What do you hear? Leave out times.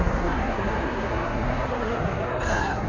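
Ocean surf breaking and washing up a sandy beach, a steady rush, with wind on the microphone.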